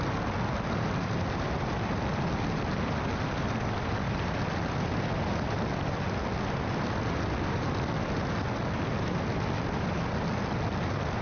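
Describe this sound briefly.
Steady wind rushing over a camera mounted outside a Cessna 172 in flight at about 150 mph, mixed with the sound of the plane's engine and propeller running.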